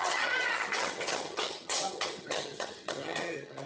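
Scattered hand clapping from a few people: irregular sharp claps for about two and a half seconds, thinning out near the end.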